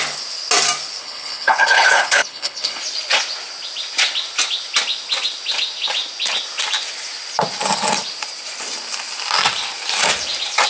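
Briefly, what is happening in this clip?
Hard objects clattering and knocking in irregular bursts.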